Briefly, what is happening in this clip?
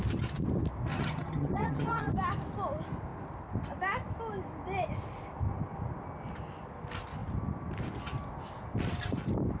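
A child's voice talking indistinctly, with thumps from bouncing on a backyard trampoline.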